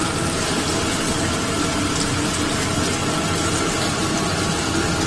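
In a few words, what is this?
simmering curry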